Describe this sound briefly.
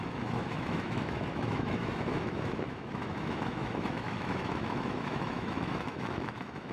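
A long string of firecrackers going off in a rapid, continuous crackle of pops.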